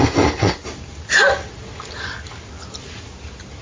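A few short breathy laughs, then one louder breathy laugh with a falling pitch about one and a half seconds in. After that comes faint chewing of a mouthful of soft candy.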